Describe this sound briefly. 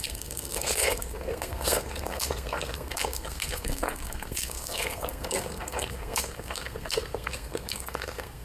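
Close-miked chewing and biting of mouthfuls of rice and curry eaten by hand, with many wet mouth clicks and smacks.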